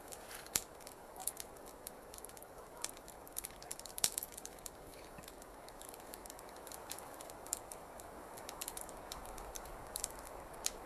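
Wood campfire crackling: scattered sharp pops and snaps, two of them louder, over a low steady hiss.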